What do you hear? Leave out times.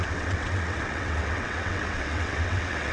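Steady noise of small surf washing up on the sand and wind on the microphone, with a constant low rumble underneath.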